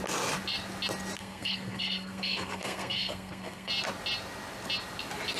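Amiga disk drives seeking and reading while Workbench 1.3 boots: a run of short, irregular buzzing steps and sharp clicks, two or three a second, over a steady low hum.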